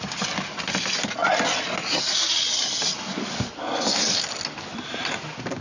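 Hands working a grommet onto a coaxial cable and into a hole in wood wall paneling: scattered light clicks with stretches of rubbing and rustling.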